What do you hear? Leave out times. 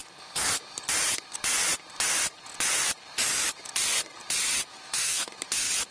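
Vacuum desoldering gun sucking solder off circuit-board joints.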